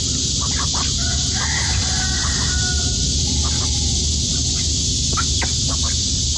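A rooster crowing faintly in the background about one and a half seconds in, over a steady high insect hiss. Ducks make light clicks as they peck grain from the ground.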